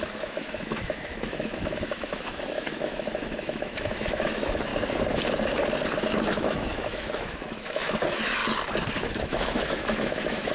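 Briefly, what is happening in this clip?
Mountain bike descending a rough trail: steady noise of wind on the microphone and tyres rumbling over the ground, with frequent rattling clicks from the bike.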